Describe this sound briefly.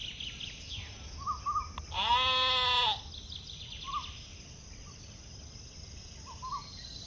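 Farm-animal soundscape.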